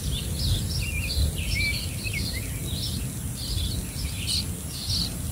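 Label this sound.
bird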